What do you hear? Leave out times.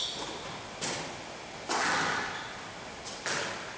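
Squash rally.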